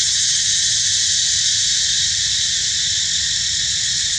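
Insects shrilling in a dense, steady, high-pitched chorus, with a faint low rumble underneath.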